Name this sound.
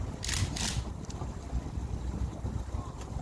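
wind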